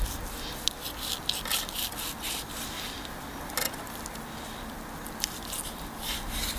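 A knife scraping and cutting along the rib bone of a raw beef cowboy (bone-in rib) steak on a wooden cutting board, in many short, quick strokes as the fat and meat are trimmed from the bone. A low rumble at the start and again near the end.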